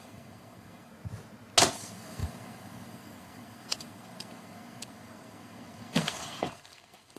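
Desk work with paperwork and office things: a sharp clack a little under two seconds in, a few lighter taps, and a short swish of paper about six seconds in, over a steady low hum.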